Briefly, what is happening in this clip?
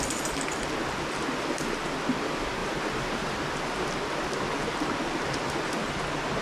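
Steady rushing outdoor background noise in woodland.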